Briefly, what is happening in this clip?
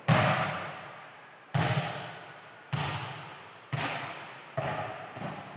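Volleyball being struck and bouncing off the floor and wall of a large hall.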